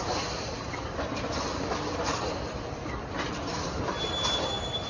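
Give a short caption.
Automatic wire mesh welding machine running: a steady mechanical din.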